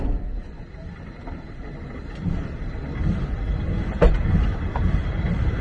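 A sudden loud clank, then the rumble of a railway carriage rolling on the track, growing steadily louder as the train gathers speed, with a sharp click from the rails about three and a half seconds in.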